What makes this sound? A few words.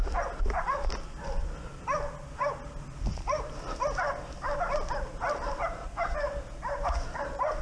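dog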